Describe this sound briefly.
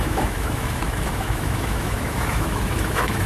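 Steady rush of flowing river water, with a few short sharp knocks.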